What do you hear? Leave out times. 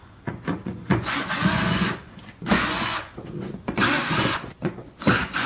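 Cordless power driver with a T15 Torx bit backing out the screws that hold a factory 6x9 door speaker.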